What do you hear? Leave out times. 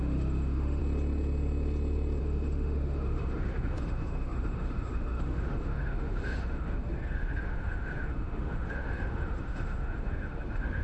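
Wind rushing over the microphone with the engine and road noise of a maxi-scooter on the move.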